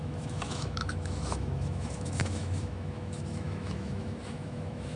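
A highlighter being drawn across notebook paper: a few small scratchy clicks over a low rumble of handling noise and a faint steady hum.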